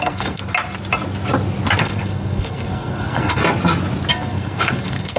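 Handling noise of the O2 sensor wiring harness in its corrugated plastic loom and plastic retaining clips being fed upward by a gloved hand: irregular sharp clicks and rustling, over a faint steady low hum.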